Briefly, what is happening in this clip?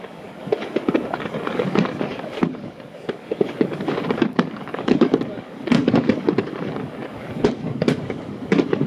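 Aerial fireworks shells bursting in a dense, continuous barrage.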